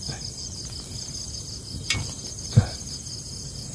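Crickets chirring steadily at night, with a short click about two seconds in and a soft knock just before three seconds.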